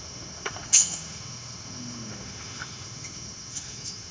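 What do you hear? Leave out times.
Steady high-pitched drone of insects.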